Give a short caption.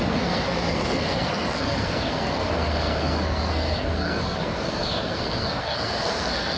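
Outdoor hillside ambience.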